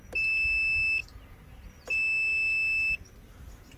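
Multimeter beeper sounding twice, each a steady high-pitched beep about a second long.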